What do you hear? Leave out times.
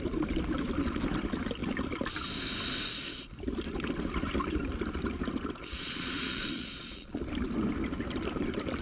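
A scuba diver breathing underwater through a regulator: a hiss on each inhale.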